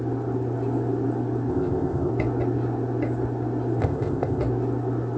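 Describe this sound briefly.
Steady low hum of room tone.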